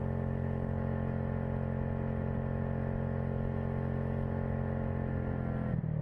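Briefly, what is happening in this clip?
Riding lawn mower engine, hot-rodded for speed, running hard and revving up and down as the mower is driven flat out through sand, grass and mud. The sound cuts abruptly from one clip to the next several times, with one stretch held at a steady high speed.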